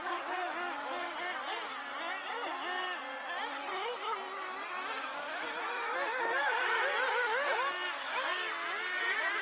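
Several radio-controlled off-road buggies racing together, their small motors revving up and down in overlapping, wavering whines that grow a little louder about six seconds in.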